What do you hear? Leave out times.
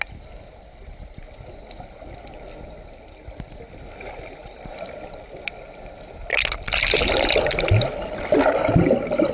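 Muffled underwater water noise: bubbling and gurgling.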